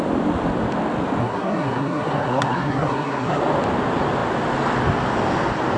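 Dassault Falcon 20 business jet flying overhead: steady jet engine noise, an even rushing sound with no distinct tones.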